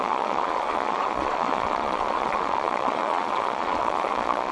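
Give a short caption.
Shallow river water rushing over rocks in a small rapid: a steady, even rush of water.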